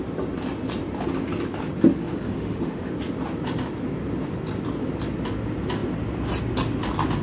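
Close-up eating sounds: mouth clicks and smacks while chewing chicken, with fingers picking at food on a steel plate, over a steady low hum. A single sharper knock about one and a half seconds in.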